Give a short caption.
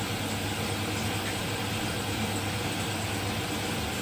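Reef aquarium's circulation pumps running: a steady low hum over an even hiss.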